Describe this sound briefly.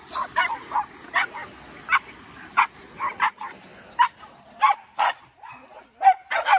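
Cairn terriers barking.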